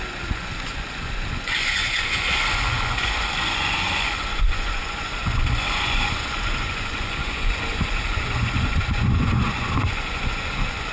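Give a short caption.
Motorcycle riding in slow city traffic, heard from on the bike: a steady mix of engine and road noise, with a few short low thumps.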